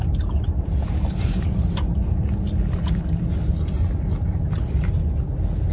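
A person chewing a big mouthful of chicken Big Mac sandwich, with small wet mouth clicks and crunches scattered through, over a steady low hum.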